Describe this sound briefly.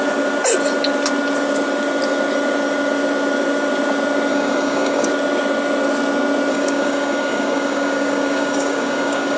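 Steady hum with a few fixed tones, like a room appliance running.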